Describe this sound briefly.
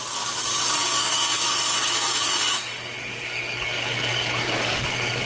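Table saw ripping 3/4-inch plywood into long strips.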